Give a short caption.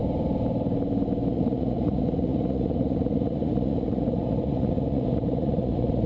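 Slingsby T-67 Firefly's piston engine and propeller running steadily in flight, heard from inside the cockpit.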